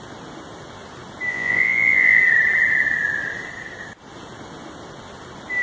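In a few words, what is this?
tinamou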